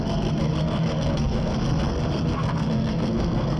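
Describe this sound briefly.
John Deere pulling tractor's diesel engine running loud at a steady pitch.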